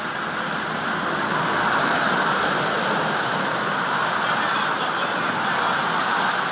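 Steady motorway traffic noise, tyres and engines of passing vehicles, swelling louder about one and a half seconds in as traffic goes by.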